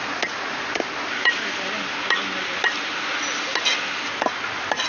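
Cleaver chopping squid on a wooden log chopping block: about nine sharp knocks of the blade striking the wood, roughly two a second, at a slightly uneven pace.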